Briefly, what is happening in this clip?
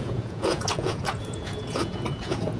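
Close-miked chewing and biting of raw salad vegetables, crisp cucumber among them, with many irregular sharp crunches and wet mouth sounds.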